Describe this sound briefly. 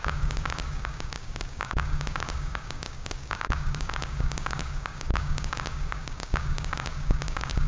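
Dense crackling static over a low hum.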